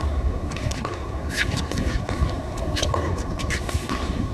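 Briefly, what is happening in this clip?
Pickleball play on an outdoor hard court: sharp pops of paddles hitting a plastic ball, ball bounces and shoe scuffs.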